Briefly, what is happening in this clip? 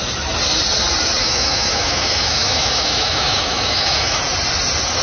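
Gas cutting torch hissing steadily as its flame heats the bent steel crane boom to soften it for pressing straight.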